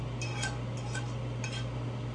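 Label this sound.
frying pan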